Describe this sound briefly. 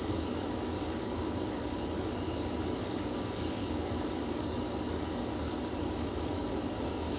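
Steady drone and hiss of an animal-care incubator running, used for warming, humidifying and oxygen therapy.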